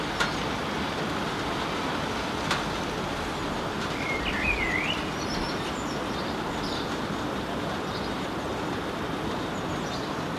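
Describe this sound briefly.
Male common blackbird singing.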